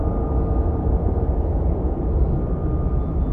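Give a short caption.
Jet airliner engines running: a steady rumble with two held whining tones over it.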